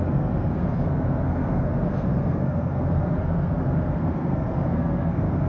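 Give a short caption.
Steady cabin noise inside a Boeing 737-800: an even, low drone of the CFM56 engines and rushing air, with no change in pitch or level.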